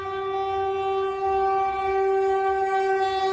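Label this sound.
train horn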